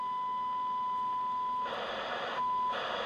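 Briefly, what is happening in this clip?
Icom IC-201 2 m transceiver putting out the demodulated 1 kHz tone of an FM test signal.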